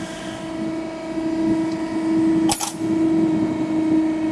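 Automatic soft plastic lure injection molding machine running with a steady, even hum. A short burst of hissing noise comes a little after halfway.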